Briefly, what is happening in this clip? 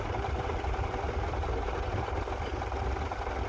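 Massey Ferguson 35 tractor engine running steadily as the tractor pulls a plough through the field.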